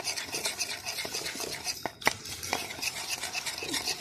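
Wire whisk beating a thick yogurt-and-spice marinade in a ceramic bowl: quick wet strokes, with the wires clicking against the bowl's side, a few sharper knocks a little past halfway.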